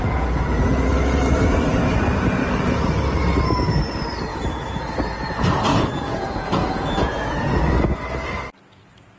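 Caterpillar 992C wheel loader working: heavy diesel engine running under load as the bucket lifts and dumps, with high whining tones that slowly slide in pitch and a few sharp metallic knocks about five and a half seconds in. The sound cuts off abruptly near the end.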